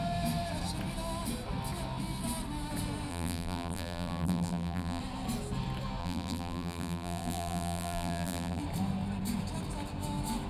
Liberty Square, Taipei - Taiwanese singer
Opposed to nuclear power plant construction, Sony PCM D50 + Soundman OKM II
台北市 (Taipei City), 中華民國